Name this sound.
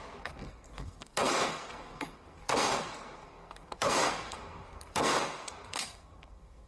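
gunshot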